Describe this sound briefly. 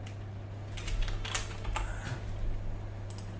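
Computer keyboard typing: scattered, irregular keystrokes, over a steady low hum.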